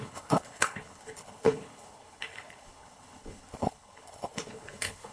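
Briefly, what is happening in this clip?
Plastic Lego bricks clicking and knocking as they are pressed together and set down on a wooden table: sharp, irregular clicks.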